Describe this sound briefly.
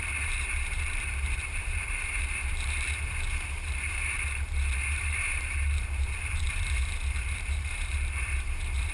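A vehicle driving along an unpaved gravel road: a steady low rumble of wind buffeting the microphone outside the vehicle, with road and tyre noise under it.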